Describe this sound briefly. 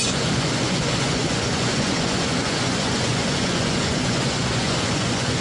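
Dry split-bamboo wall slats knocking and clacking as a bamboo wall panel is worked loose.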